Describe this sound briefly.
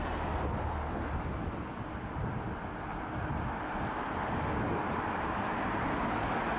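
Road traffic noise with a bus engine running close by.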